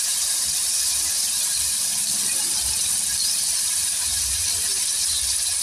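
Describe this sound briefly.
Raw minced mutton frying in hot oil and onion-tomato masala in an aluminium pot.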